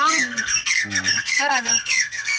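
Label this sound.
cockatiel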